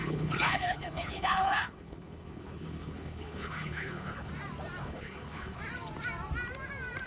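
Young children squealing and laughing as they play, loudest and highest about a half to one and a half seconds in, then lighter giggles and calls. A steady low hum of street traffic with passing motorbikes runs underneath.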